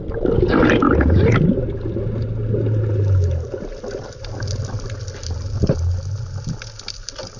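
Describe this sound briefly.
Underwater sound picked up by a diver's camera while spearfishing on a reef: muffled water movement and bubbling, with recurring low hums and scattered clicks.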